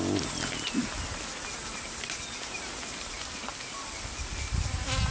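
Spotted hyenas calling at close range. One low, wavering call lasts under a second near the start, a shorter call follows soon after, and a run of low rumbling calls comes near the end.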